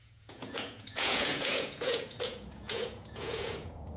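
Cordless power ratchet running in a long burst about a second in, then several shorter bursts, loosening the fasteners that hold a Ford 8N tractor's governor.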